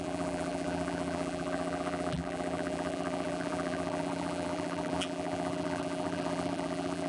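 A vehicle engine running steadily at an even pitch, with a short knock about two and a half seconds in and a faint click a little after five seconds.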